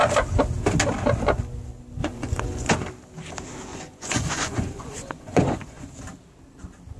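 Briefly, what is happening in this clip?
Hens in a barrel nesting box clucking softly among the hay.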